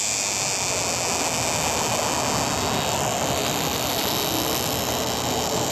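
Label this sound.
cicada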